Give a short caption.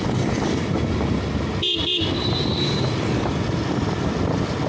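Steady road and wind noise from a motorcycle riding through traffic.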